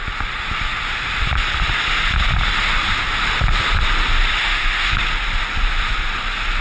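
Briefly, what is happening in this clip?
Skis hissing and scraping over groomed snow, with sharp knocks scattered through.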